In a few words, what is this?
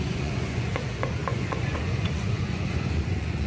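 cleaver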